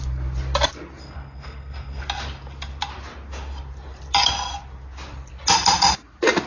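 Metal spoon clinking against an aluminium pot as the food in it is stirred: one knock about halfway through, then a quick run of clinks and a last one a little later.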